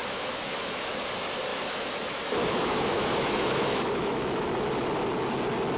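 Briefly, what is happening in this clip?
Microturbo TJ24 turbojet running: a loud rushing noise with a steady high whine.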